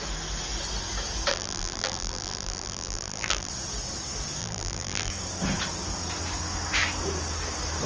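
Steady high-pitched chirring of insects over a low hum, broken by a handful of short, light clicks and knocks.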